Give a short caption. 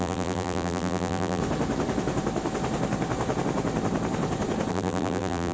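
Bell 212 helicopter heard from inside the cabin: a steady, rapid chop from the main rotor over a high turbine whine.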